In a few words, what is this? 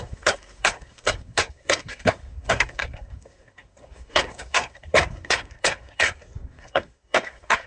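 wood striking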